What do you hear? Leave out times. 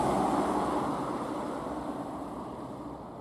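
GAZelle City minibus (GAZ-A68R52) driving past on a snowy road.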